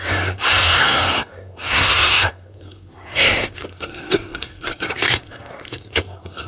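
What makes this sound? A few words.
eating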